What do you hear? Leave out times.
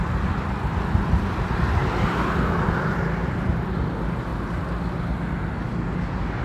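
Highway traffic: cars and trucks passing one after another, each pass swelling and fading over a continuous rumble of road noise.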